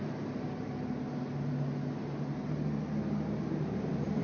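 Boat's engines droning steadily, with a few low humming tones.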